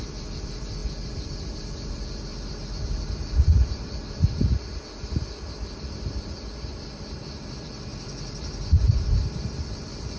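Liebherr PR 746 crawler dozer's diesel engine running steadily, with a few low thuds about a third of the way in and again near three quarters in, over a steady high chirring.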